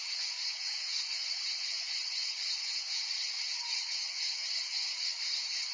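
A steady, high-pitched hiss with nothing in the low range, laid under the intro title card. It holds even throughout.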